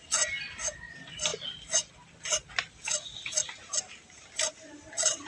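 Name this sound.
taps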